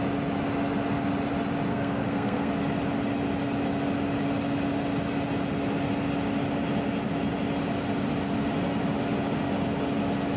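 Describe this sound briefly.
A tractor running while it tows an Agrofrost Frostbuster gas-fired hot-air frost-protection machine: a steady, noisy machine sound with a constant engine hum.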